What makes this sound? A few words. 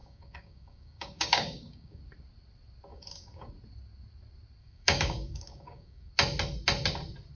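hand tools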